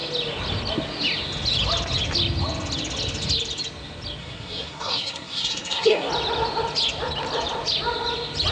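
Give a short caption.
Many small birds chirping busily together, with low rumbling noise on the camcorder microphone underneath.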